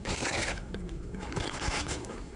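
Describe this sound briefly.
Paper packing material crinkling and rustling as it is handled, in uneven stretches with short quieter pauses.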